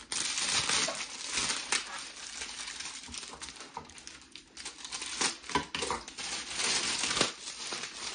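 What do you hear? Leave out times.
Crinkly foil packaging being handled and pulled open by hand: irregular crackling and rustling that comes in bursts, with a few short lulls.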